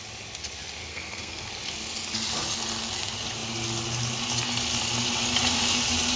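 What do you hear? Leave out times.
Lamb, onion and carrot base (zirvak) sizzling in a kazan, the sizzle growing steadily louder, with a faint steady low hum beneath.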